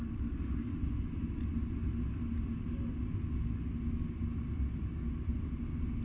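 Car engine running at steady revs, a constant low drone with a steady hum, heard from inside the cabin.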